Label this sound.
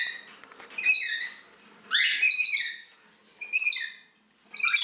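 lorikeet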